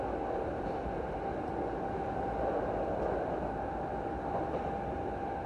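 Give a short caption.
A Yokohama Municipal Subway 3000A car with Mitsubishi GTO-VVVF traction running between stations, heard inside the passenger cabin.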